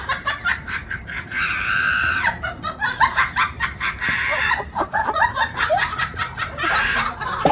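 People laughing in rapid repeated bursts, with a few longer high-pitched peals.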